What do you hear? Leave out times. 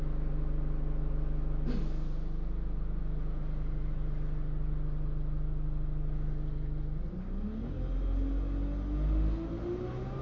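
Bus engine heard from inside the bus: idling steadily.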